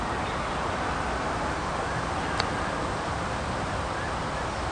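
Steady, even outdoor background rush with no distinct source, and one faint click about two and a half seconds in.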